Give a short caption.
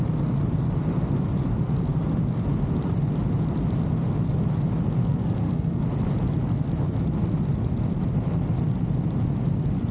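Motorcycle under way at an even pace: the engine runs steadily under a low rumble of wind noise on the microphone, with no gear changes or let-ups.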